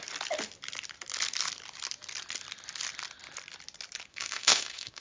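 Shiny plastic wrapper of a small L.O.L. Surprise packet crinkling as it is worked open by hand, with one sharp, loud crackle near the end.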